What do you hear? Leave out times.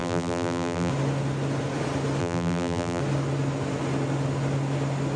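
Engines and propellers of a Let L-410 UVP-E20 twin turboprop running steadily in flight, heard inside the cockpit: an even low drone with a hiss of engine and air noise over it.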